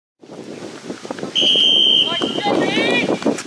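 Referee's whistle: one steady high blast of about half a second, about one and a half seconds in. Then players shout across the pitch, over wind on the microphone.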